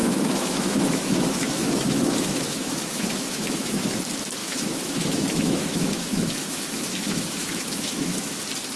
SQN, Brasília, DF, Brasil - Rain and Thunders
Rain and thunders in the nightfall in Brasília, Brazil.
Federal District, Brazil, 14 February, ~18:00